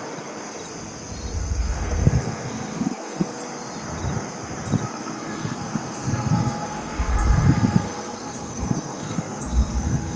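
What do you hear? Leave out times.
Crickets and other insects trilling steadily and high-pitched in a rural field at dawn.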